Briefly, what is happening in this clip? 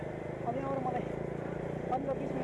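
Busy street traffic heard from a moving bicycle: motorcycle and auto-rickshaw engines running with a steady low hum, and people's voices throughout.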